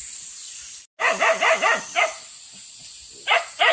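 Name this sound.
dog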